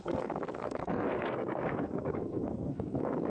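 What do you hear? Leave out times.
Wind buffeting the camera microphone.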